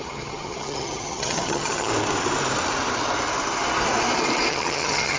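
Model steam locomotive running along the track, its small electric motor and wheels on the rails getting louder as it comes closer, loudest about four seconds in. The sound cuts off abruptly at the very end.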